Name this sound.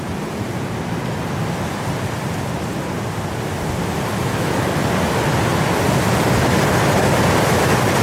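rain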